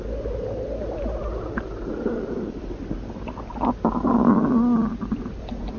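A gurgling, rumbling gut sound that wavers in pitch, with a louder, stronger stretch about three and a half seconds in that lasts over a second.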